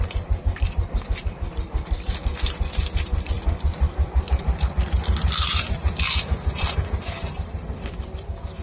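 Eating by hand: fingers scraping rice on a plastic plate, chewing, and two loud lip or finger smacks about five and a half seconds in. Under it runs a steady low throb, several beats a second, like an engine running.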